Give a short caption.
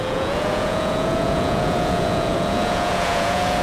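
Brushless motors and propellers of a GEPRC Leopard LX6 FPV quadcopter whining in flight, picked up on the drone itself.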